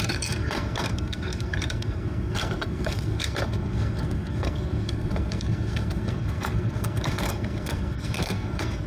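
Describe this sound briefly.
Irregular metallic clicks and clinks of wrenches working a lock nut onto a steel lead screw, over a steady low hum.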